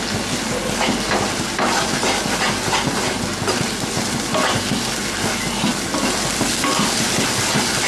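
Wooden spatula stirring and scraping thick semolina halwa in a non-stick kadai, with irregular knocks of the spatula against the pan over a sizzle of hot ghee. The mixture is thickening and the ghee starting to separate, the sign that the shiro is nearly done.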